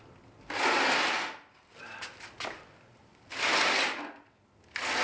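Wooden pallet loaded with a heavy VR38DETT engine dragged in three short pulls across a concrete garage floor, each scrape lasting about a second, with a couple of light knocks between them.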